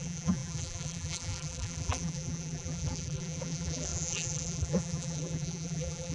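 Steady high-pitched drone of forest insects over a low rumble, with three short clicks or snaps, the sharpest about a third of the way in.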